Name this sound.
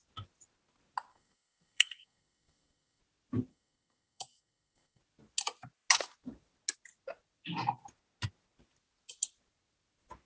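laptop keyboard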